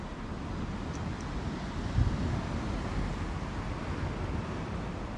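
Steady rush of sea surf from the beach far below, mixed with wind on the microphone, with a brief low thump about two seconds in.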